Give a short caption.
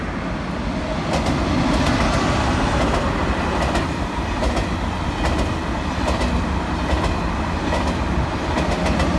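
Eurostar Class 373 high-speed train running slowly past, its steady low electric hum growing louder as it nears. Before that comes a rumble of rolling wheels with many sharp clicks.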